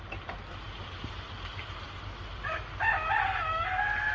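A rooster crows about three seconds in: a few short notes, then a long held final note.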